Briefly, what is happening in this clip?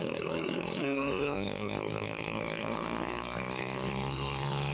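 The single-cylinder four-stroke engine of a 70cc Honda motorcycle revved hard and held at high revs while the bike stands still, its doubled rear tyres spinning on the asphalt in a burnout.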